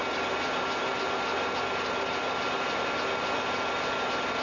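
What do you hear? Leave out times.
Clausing Colchester 21-inch gap-bed lathe running steadily under power, its 12.5 hp three-phase motor and geared headstock giving an even hum with a constant high whine.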